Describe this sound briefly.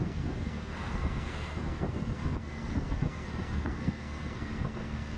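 Shuttle van driving, its engine and road noise heard from inside the cabin, with small rattles and knocks throughout and wind noise on the microphone.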